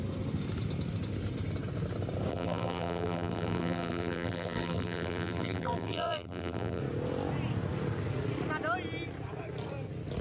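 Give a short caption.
Motorcycle engines running at a drag race start area, idling with a steady low hum.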